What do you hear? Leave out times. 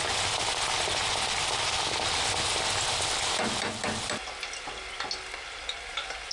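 Hand-cut potato fries deep-frying in a saucepan of hot oil: a steady sizzle, with light taps of a fork stirring them.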